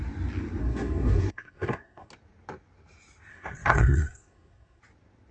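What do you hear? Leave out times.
Metal hand tools clinking and rattling, with knocks and scrapes of handling.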